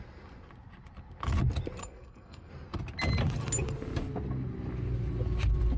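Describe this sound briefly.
Key clicking in the ignition of a Mercedes W140.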